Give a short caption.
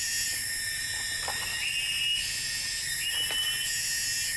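Forest insect chorus.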